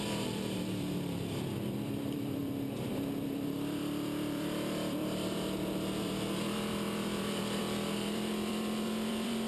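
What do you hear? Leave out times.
Race car engine heard from inside the cockpit at racing speed.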